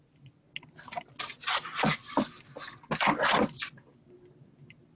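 Crunching, scraping handling noise, close to the microphone, in several bursts from about a second in until about four seconds in.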